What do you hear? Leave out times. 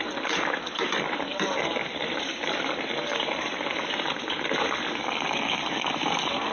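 Ground beef and onion frying in a stainless steel pot, a steady sizzle broken by a few sharp clinks and knocks.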